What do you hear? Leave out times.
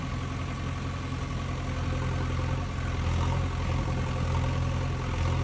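An engine idling steadily.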